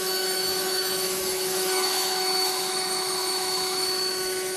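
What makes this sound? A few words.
leaf blower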